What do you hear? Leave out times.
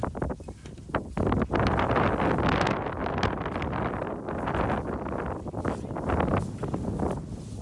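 Wind buffeting the microphone.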